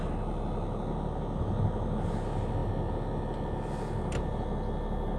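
A car driving slowly, heard from inside the cabin: a steady low engine and tyre rumble, with one faint click about three-quarters of the way through.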